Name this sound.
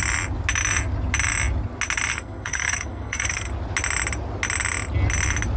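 glass bottles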